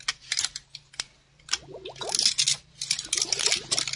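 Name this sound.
rooster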